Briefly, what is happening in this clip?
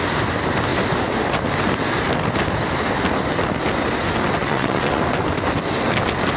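Passenger train running steadily at speed, heard from an open coach window: a loud, even rumble of wheels on the rails mixed with wind rushing over the microphone.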